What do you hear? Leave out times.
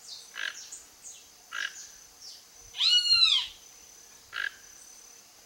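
Toco toucan calling.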